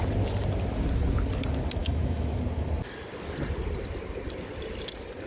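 River water running, with a low rumble and a few sharp clicks about one and a half seconds in; it turns quieter a little over two and a half seconds in.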